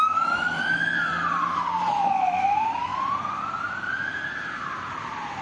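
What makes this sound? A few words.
police siren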